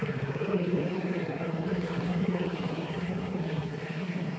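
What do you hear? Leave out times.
Small fishing boat's engine running steadily while the boat is underway, with an even throb.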